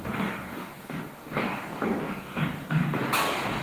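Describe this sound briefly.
Footfalls and thuds of two fencers moving on a hard floor during a longsword bout.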